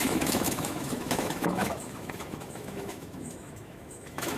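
Domestic pigeons cooing in a loft, with a few sharp clicks and knocks, the loudest about halfway through.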